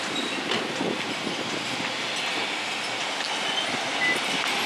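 Steady traffic noise with a few faint clicks.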